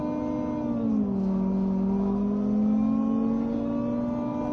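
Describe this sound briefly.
BMC Procity city bus (Cummins ISB6.7 diesel) heard from inside the cabin, its engine-driven cooling fans giving a loud humming drone.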